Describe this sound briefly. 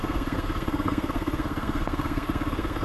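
Yamaha WR450F's single-cylinder four-stroke engine running at low revs as the bike rolls slowly.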